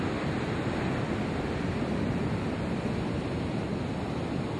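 Ocean surf breaking and washing on a beach in a steady rush, with wind noise on the microphone.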